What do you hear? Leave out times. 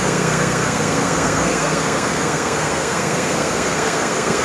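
Waterfall rushing.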